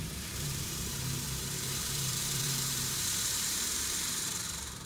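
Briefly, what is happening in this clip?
Mark VII touchless car wash spraying water over the car, heard from inside the cabin.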